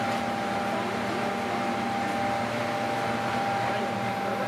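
Hospital oxygen generation plant running: a loud, steady hum with a constant low drone and a higher steady tone.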